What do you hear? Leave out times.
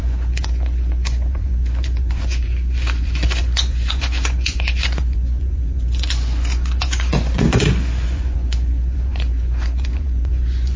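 Plastic cat-treat tubes crinkling and clicking as they are torn open and squeezed into a ceramic bowl.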